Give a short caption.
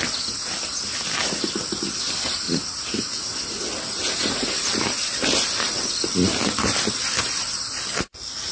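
Hand-weeding among upland rice.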